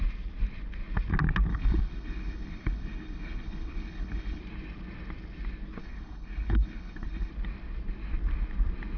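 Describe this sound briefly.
Mountain bike rolling over a leaf-covered dirt singletrack: a steady rumble of tyres on ground and leaves, broken by about seven sharp knocks and rattles as the bike hits bumps.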